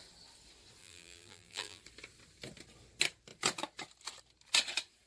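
Cardboard and plastic packing being handled: a run of short, sharp clicks and crinkles between about one and a half and four and a half seconds in.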